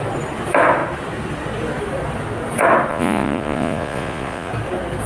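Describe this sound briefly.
Chef's knife slicing through a vegetable and striking a plastic cutting board.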